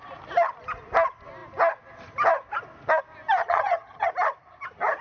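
A dog barking rapidly and repeatedly, about a dozen short, fairly high-pitched barks in quick succession.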